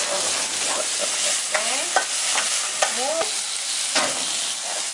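Diced beef and pork sizzling in hot oil in a frying pan, with a wooden spatula stirring and scraping against the pan in short clicks over a steady frying hiss.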